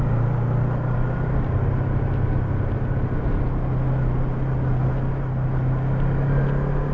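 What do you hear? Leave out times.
Yamaha MT25 motorcycle's 250 cc parallel-twin four-stroke engine running under way, its note drifting gently up and down with the throttle, over a steady rush of road and wind noise.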